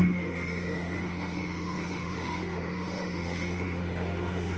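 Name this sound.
excavator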